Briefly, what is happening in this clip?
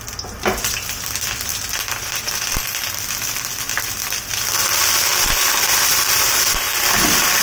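Chopped garlic sizzling in hot oil in a nonstick frying pan, a steady hiss with scattered pops.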